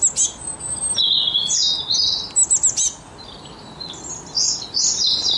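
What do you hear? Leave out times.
Songbirds singing.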